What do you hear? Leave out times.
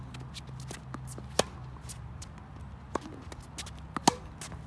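Tennis rally on a hard court.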